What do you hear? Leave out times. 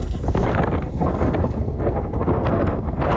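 Wind buffeting the microphone.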